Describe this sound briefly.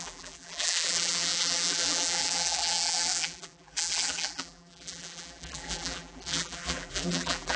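Parchment paper crumpled and pressed into a tart tin, a crackling rustle.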